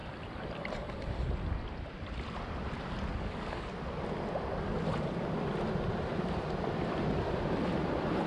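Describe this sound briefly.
Shallow surf washing in over sand, with wind buffeting the microphone.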